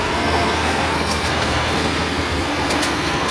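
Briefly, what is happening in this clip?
Scrap-metal processing line machinery running: a steady motor hum under broad mechanical noise, with scattered metallic clicks and rattles.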